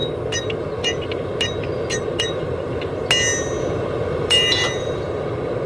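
Hammer blows on a red-hot steel sword blade over an anvil, each with a bright metallic ring: a quick run of lighter blows, about three a second, then two heavier strikes that ring on longer, about three and four seconds in. A steady rushing noise runs underneath.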